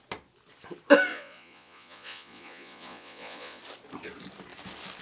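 Paper taco wrappers crinkling and rustling as hard-shell tacos are handled and unwrapped, an irregular run of small rustles and ticks from about two seconds in. A click comes just under half a second in, and a short vocal sound about a second in.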